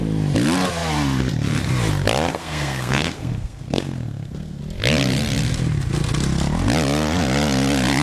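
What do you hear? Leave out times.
A 2015 Suzuki RM-Z450's single-cylinder four-stroke motocross engine revving hard and falling back again and again as the bike accelerates, shifts and backs off around the track, with rushing wind noise on the helmet camera.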